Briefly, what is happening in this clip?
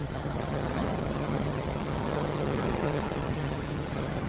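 Ocean surf breaking and washing up the sand in slow swells, with wind buffeting the microphone.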